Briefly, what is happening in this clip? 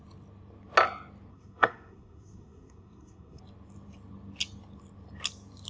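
Close-miked eating sounds: a person chewing food, with scattered sharp, wet mouth clicks and smacks at irregular intervals, a few of them louder.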